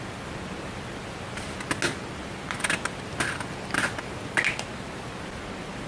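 A handful of light, sharp plastic clicks and taps as a hard plastic apple-shaped lip balm container is handled and its lid taken off, the loudest click about one and a half seconds in, with near silence around them.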